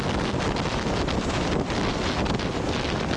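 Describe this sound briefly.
Heavy wind rush on the microphone at riding speed on a Kawasaki Ninja ZX-10R, with the bike's inline-four engine faintly beneath it, its note rising slowly in stretches as it pulls.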